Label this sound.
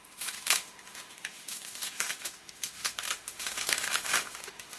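plastic packaging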